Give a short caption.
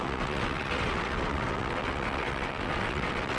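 Steady rain, a faint, even hiss.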